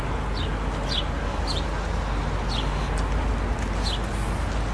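A steady low outdoor rumble, with a small bird giving about six short, falling chirps spread through it.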